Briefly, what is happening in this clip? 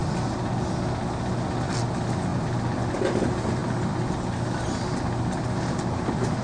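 Steady low room hum, typical of air conditioning or a projector fan, with a few faint clicks.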